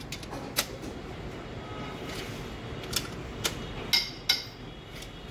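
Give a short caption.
Socket wrench with an extension tightening cylinder head bolts: irregular sharp metallic clicks and clinks, some in quick pairs, over a faint low hum.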